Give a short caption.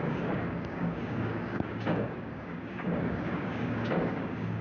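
Hand-fed sheet die-cutting machine running.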